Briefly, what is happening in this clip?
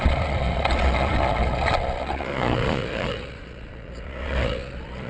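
Wind rushing over a handlebar-mounted camera and road noise from a moving bicycle, with many short rattling clicks and knocks.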